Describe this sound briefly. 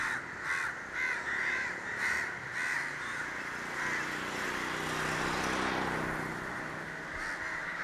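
Crows cawing over and over in short repeated calls.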